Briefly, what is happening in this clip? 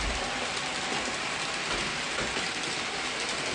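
H0-scale model freight train rolling along the layout's track: a steady rushing whirr of wheels and motor, with a few small clicks.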